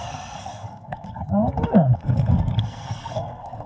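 Scuba diver breathing through a regulator underwater. There are two hissing inhalations, one at the start and one about three seconds in, with a low bubbling exhalation between them.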